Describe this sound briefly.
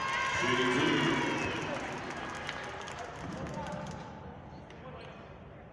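A basketball bouncing on a hardwood court.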